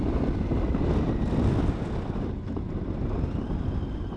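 Motorcycle riding along: wind noise buffeting the helmet-mounted microphone over the steady hum of a Triumph Tiger 800's three-cylinder engine, the whole getting a little quieter about two seconds in.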